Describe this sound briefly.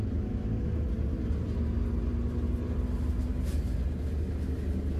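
Interior noise of a PAZ 320414 bus on the move: the engine drones steadily with a low rumble, its note rising and falling as it pulls.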